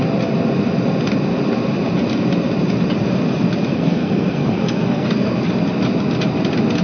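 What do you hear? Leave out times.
Running noise inside the cabin of an E7 series Shinkansen at speed.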